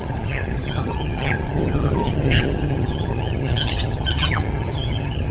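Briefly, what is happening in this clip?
Helmeted guineafowl and other birds calling.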